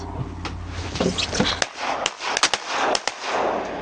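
A rapid volley of about seven shotgun blasts from several hunters firing at incoming teal, packed into about a second and a half starting near the middle.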